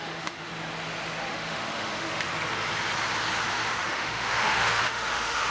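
Boeing 787-8's General Electric GEnx-1B turbofans at taxi power: a steady jet engine rumble and whine as the airliner rolls along the taxiway, growing somewhat louder about three and a half seconds in.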